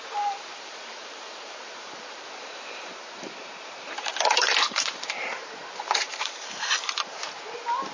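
Handling noise as a handheld multimeter and its test leads are picked up and moved: a scuffing rustle about halfway through, then several sharp plastic clicks.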